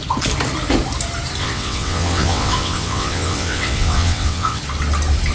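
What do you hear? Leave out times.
Water dripping into a shallow pool in a rock grotto: scattered faint plinks.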